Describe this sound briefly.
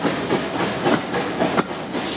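Steam-hauled heritage train pulling out of a station and running through woods, heard from a carriage window.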